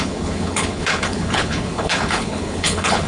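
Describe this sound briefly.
Irregular clicks, taps and scrapes of a network cable and its RJ45 plug being pushed through a plastic cable channel in a vending machine's cabinet.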